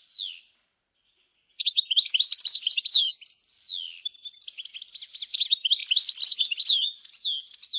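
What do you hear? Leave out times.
European goldfinch singing.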